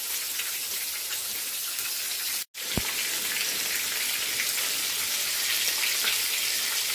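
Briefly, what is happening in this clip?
Breadcrumb-coated prawns deep-frying in hot oil in a wok.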